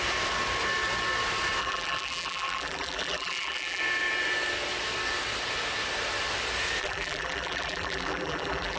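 Model O-gauge steam locomotive's whistle sounding twice: a long chord-like blast of about three seconds, then a shorter one after a brief break. Underneath is the steady rumble of model trains rolling on three-rail track.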